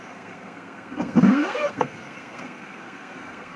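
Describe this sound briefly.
Vehicles passing on a wet, slushy street, over a steady low hum.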